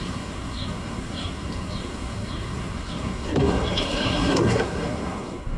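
Power sliding door of a BraunAbility-converted Toyota Sienna wheelchair van unlatching with a sharp clunk about halfway through, then sliding open on its motor with a whirring rumble for about a second and a half.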